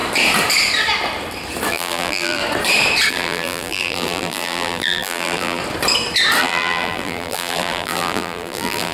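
Badminton rally: rackets striking the shuttlecock again and again, with players' shoes thudding and shuffling on the court floor.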